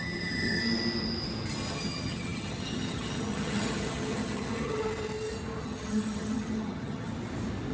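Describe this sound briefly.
Norfolk Southern freight train rolling past, its car wheels squealing against the rails with shifting high-pitched screeches over a steady rumble.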